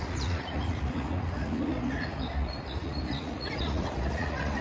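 Outdoor ambience of small birds chirping, a few quick falling chirps at the start and fainter ones later, over a steady low rumble.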